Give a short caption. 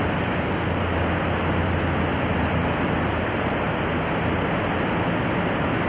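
Steady, even rush of flowing floodwater, with no breaks or changes.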